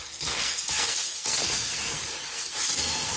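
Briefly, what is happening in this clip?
A wooden spatula stirring and tossing puffed rice in a metal karahi, coating it in melted jaggery.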